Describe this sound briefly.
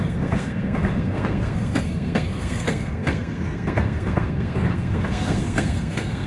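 Covered hopper freight cars rolling slowly past, with a steady rumble of the wheels and irregular clicking and clunking as the trucks cross rail joints.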